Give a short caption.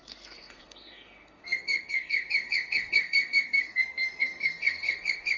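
Osprey calling.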